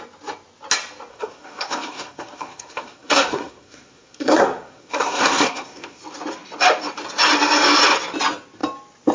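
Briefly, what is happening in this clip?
Rusty pressed-steel toy parts being worked apart by hand and with needle-nose pliers: metal clinks, clicks and rubbing scrapes as pins and arms are pried loose.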